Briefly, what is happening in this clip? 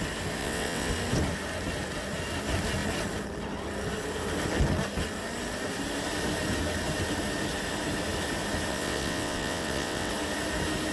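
Traxxas TRX-4 RC rock crawler driving, its electric motor and geared drivetrain whining steadily. The pitch drifts up and down with the throttle.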